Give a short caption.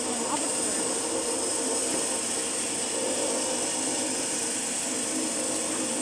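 Automatic toilet paper roll band saw cutting machine and its belt conveyor running, a steady machine drone with an even hum and hiss.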